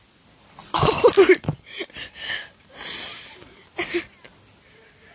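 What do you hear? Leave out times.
Audio from quick-cut meme clips, all human voice sounds.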